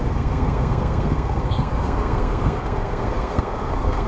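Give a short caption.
Royal Enfield Classic 350's single-cylinder engine running under wind and road noise as the bike, acting up again, slows onto the roadside shoulder.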